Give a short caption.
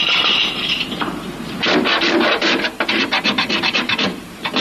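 Rasping, scraping strokes on car-body sheet metal.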